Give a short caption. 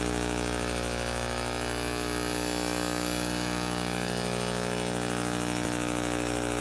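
Steady low electrical mains hum and buzz.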